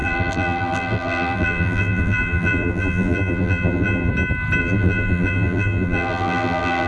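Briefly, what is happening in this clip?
Approaching freight locomotive's Nathan K5HL air horn, its third chime dead, sounding a series of short and long blasts for the crossing.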